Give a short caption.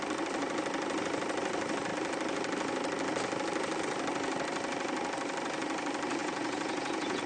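Stuart Score model steam engine running under steam.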